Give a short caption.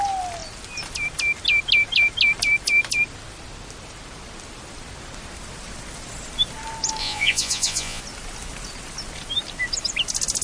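Several birds calling over a steady faint hiss.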